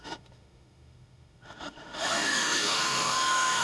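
Small electric motor of an RC speedboat cuts out, leaving near silence for about two seconds. It then starts again with a steady whine that rises slightly in pitch as it comes up to speed.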